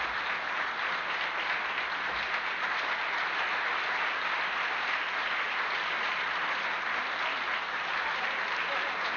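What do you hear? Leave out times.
Seated audience applauding steadily at the close of a jazz number, a continuous even clapping that neither swells nor dies away.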